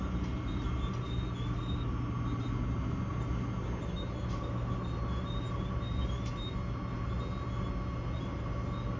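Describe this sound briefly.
Electric regional train running steadily at speed, heard from inside the carriage: a constant low rumble of wheels on the track with a steady whine from the drive.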